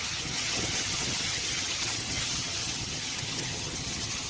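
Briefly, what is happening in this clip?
Green chillies, garlic and grated ginger sizzling in hot oil with cumin seeds in a steel pan, a steady hiss that slowly eases off.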